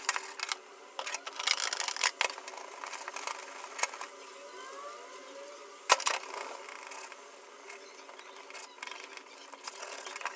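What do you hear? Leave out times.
Plastic refrigerator shelves and door bins clattering and knocking against a stainless-steel sink as they are handled and scrubbed with a sponge: irregular clicks and knocks throughout.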